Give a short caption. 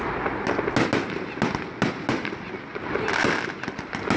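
Fireworks display.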